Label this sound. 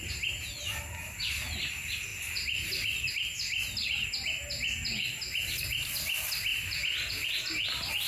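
bird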